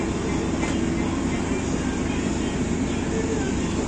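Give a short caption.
Boat engine running steadily, a constant low mechanical drone with a faint rush of water.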